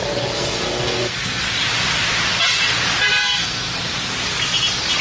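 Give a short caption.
City traffic with car horns.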